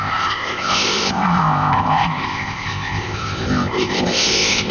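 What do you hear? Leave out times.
Drift car engine revving hard, its note dropping and climbing again several times, with tyres squealing as the car slides.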